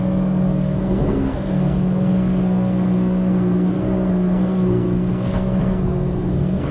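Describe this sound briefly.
Jet ski engine running at speed, a steady drone with water rushing past the hull.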